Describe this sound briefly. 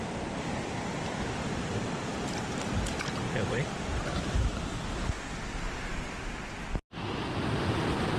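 Steady rush of a rocky mountain river's rapids.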